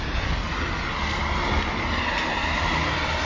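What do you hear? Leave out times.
A road vehicle passing close by.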